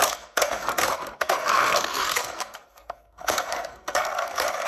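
Plastic parts of a Jackson Storm toy hauler playset being handled: a continuous clatter, then several separate sharp clicks in the last second and a half.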